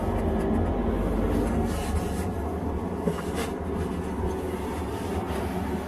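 Car cabin noise while driving slowly: a low, steady engine and road sound, with a brief click about three seconds in and a short rush of hiss near the end.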